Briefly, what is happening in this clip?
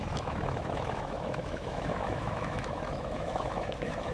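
Boat engine running steadily at slow speed, with water churning and sloshing.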